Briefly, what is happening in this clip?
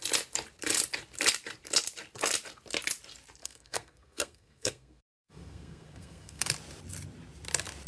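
Hands pressing and squeezing a clear green slime, making rapid clusters of sharp wet pops and clicks.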